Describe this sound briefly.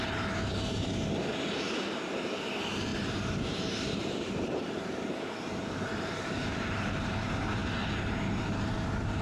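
Steady engine drone with a low hum and a higher whine as a Boeing 777 airliner is towed across the ground.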